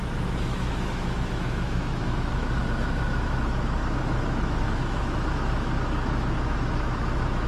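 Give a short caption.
Toyota Kijang Innova Reborn's 2.4-litre 2GD-FTV four-cylinder turbo diesel running steadily, a low even hum.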